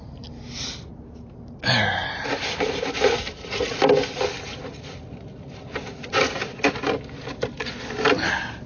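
Rubbing and scraping handling noises in a string of uneven bursts, starting about one and a half seconds in and loudest around the middle, then dying away near the end.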